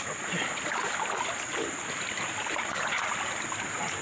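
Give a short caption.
Water sloshing and splashing as a person wades in a shallow stream and sweeps a hand dip net through submerged leaf litter.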